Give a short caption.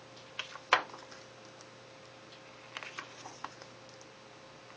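Pages of an artbook being turned by hand: a few short paper flaps and rustles.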